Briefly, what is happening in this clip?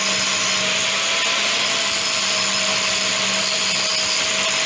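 INGCO angle grinder running steadily with an abrasive disc grinding the edge of a leaf-spring steel machete blade: a high whine over a hiss of grinding, its pitch wavering slightly as the disc bears on the steel.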